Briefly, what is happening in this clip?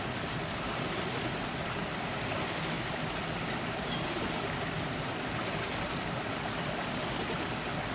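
Shallow river rushing over rocks: a steady, unbroken rush of water.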